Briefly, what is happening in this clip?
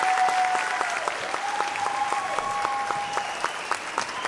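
Large audience applauding, dense steady clapping, with several long held tones sounding over it.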